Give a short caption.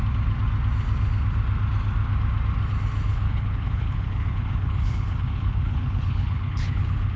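A heavy engine idling steadily with a low, even throb.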